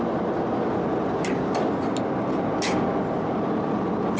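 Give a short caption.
Steady hum of a research trawler's engines and deck machinery, several held tones under indistinct voices.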